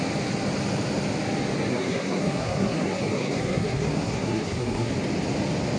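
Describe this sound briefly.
Fairground ambience: a steady, even wash of noise from the crowd and running rides, with a faint steady low hum under it.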